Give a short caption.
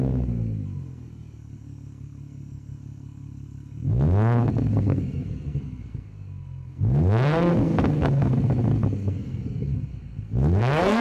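2011 Ford Mustang 3.7 L V6 through a MagnaFlow stainless-steel aftermarket exhaust.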